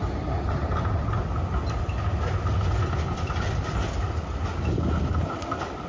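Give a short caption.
A train or tram running close by with a loud low rumble and a thin steady whine.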